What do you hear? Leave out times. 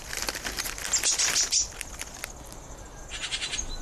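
Birds calling over and over.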